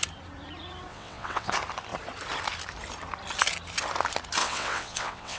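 Metal hand trowel digging into heavy, wet, stony soil, with several irregular scrapes and crunches of the blade against earth and stones.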